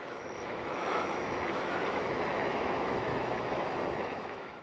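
Steady rushing road noise picked up by a handlebar-mounted camera while riding a bicycle on a street: wind on the microphone mixed with tyre and traffic noise. It swells about a second in, holds steady, then fades out near the end.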